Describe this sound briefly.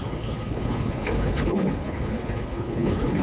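Old blue-and-cream Alexandria Raml tram passing close by, its steel wheels rumbling on the rails.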